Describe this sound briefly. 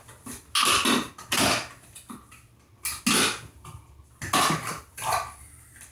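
Irregular scrapes, rustles and clicks of hands working wires and a blue plastic old-work electrical box in a drywall opening, in short uneven bursts.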